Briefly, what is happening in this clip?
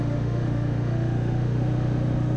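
ATV engine running steadily at low speed, its note easing briefly a few times as the throttle is let off and picked up again.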